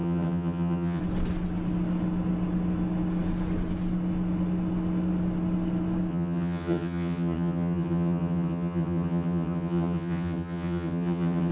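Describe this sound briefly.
Nissan Diesel CNG city bus (KL-UA272KAM conversion) running with its engine holding one steady pitch, a constant low hum.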